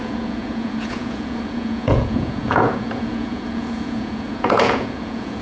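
Three short knocks or clunks, as of objects being handled or set down, about one and a half, two and a half and four and a half seconds in, the last the loudest, over a steady low hum.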